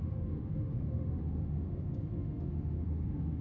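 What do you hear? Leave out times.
Airliner cabin noise over the wing of an Airbus A321-232 in flight: its IAE V2500 turbofans and the air rushing past the fuselage make a loud, steady rumble, with a faint steady hum riding above it.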